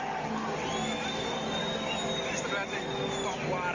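Large stadium crowd with many voices at once, steady and loud. A high, steady whistle note is held for about two and a half seconds, starting about a second in.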